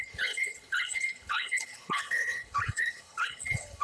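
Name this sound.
animal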